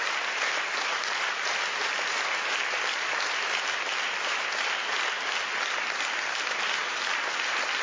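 Concert-hall audience applauding steadily with sustained clapping.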